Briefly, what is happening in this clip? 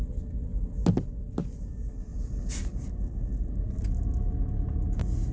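Car cabin road noise while driving slowly on a wet road.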